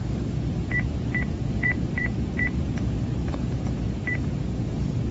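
Phone handset keypad beeping as a number is dialled: seven short high beeps, five in quick succession about half a second in, then two more spaced out.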